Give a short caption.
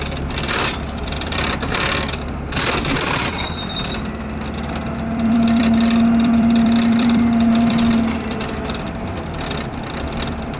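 Optare Solo SR single-deck bus heard from inside while under way: a steady low engine and road hum.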